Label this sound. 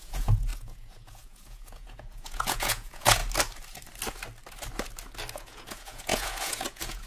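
card packaging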